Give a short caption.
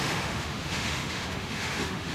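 Military freight train rolling away along the track, its wagon wheels giving a noisy rumble with scattered knocks that slowly grows fainter, with wind on the microphone.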